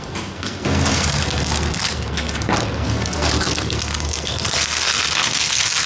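Plastic and paper packaging being peeled and crumpled off a mirror's frame: dense crackling and crinkling, louder from about a second in.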